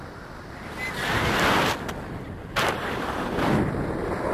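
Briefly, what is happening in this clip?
Airflow buffeting the microphone of a camera carried on a paraglider in flight.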